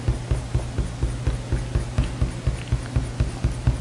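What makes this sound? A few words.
coloured pencil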